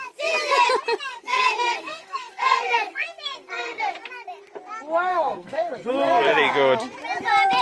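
Young children's high-pitched voices talking and calling out, several at once and loudest about six seconds in.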